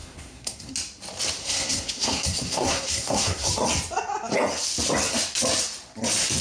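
Staffordshire bull terrier vocalizing in play, a string of short barks and whines starting about a second in, with a brief break near the end.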